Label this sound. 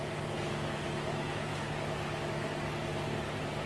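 hum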